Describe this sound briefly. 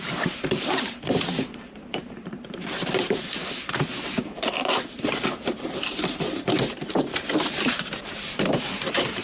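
Cardboard retail box being handled and opened by hand: irregular scraping, rubbing and tearing of cardboard, with scattered sharp clicks and taps.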